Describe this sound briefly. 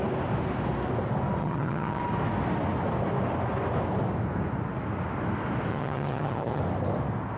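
Continuous Autobahn traffic: vehicles passing at speed in both directions, the tyre and engine noise swelling and easing as they go by.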